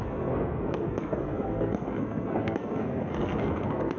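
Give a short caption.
Fireworks going off over a river: a dozen or more sharp pops and bangs at irregular intervals, over a steady low rumble.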